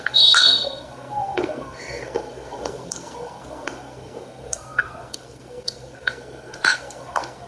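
Close-up mouth sounds of biting and chewing something hard and brittle: a string of sharp crunches and clicks, the loudest crack about half a second in and another near seven seconds.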